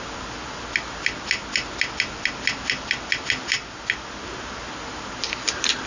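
A rapid, even run of light, sharp ticks, about four a second, for roughly three seconds, then one more tick and a few fainter clicks near the end.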